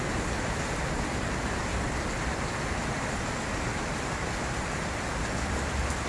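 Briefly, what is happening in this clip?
Heavy rain mixed with hail coming down on the street and porch, a steady hiss.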